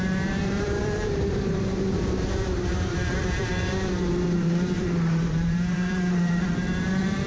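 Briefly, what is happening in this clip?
Racing go-kart's two-stroke engine heard onboard at full race pace, its pitch climbing on the straights and dropping as it brakes for corners, several times over.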